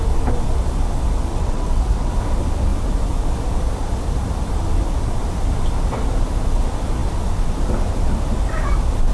Dorridge, West Midlands, UK - Garden 7
3 minute recording of my back garden recorded on a Yamaha Pocketrak